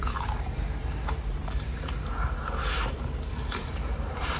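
Close-miked eating of crispy fried chicken: short crunches and wet chewing sounds scattered through, with a longer crackly stretch a little past the middle.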